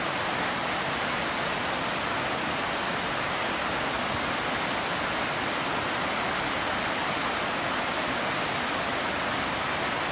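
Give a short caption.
Rocky mountain river rushing steadily, an even wash of water noise.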